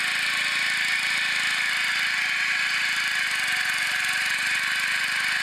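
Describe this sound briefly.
Small gasoline engine of a Mott hammer knife flail mower running steadily.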